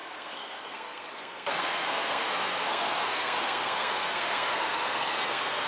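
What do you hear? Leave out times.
Steady outdoor rushing ambience of a mountain valley, with a few faint bird chirps in the first part.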